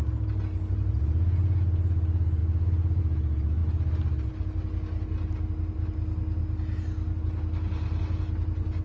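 A UTV's engine running while it drives, a loud low drone that shifts to a faster, more pulsing rumble about halfway through.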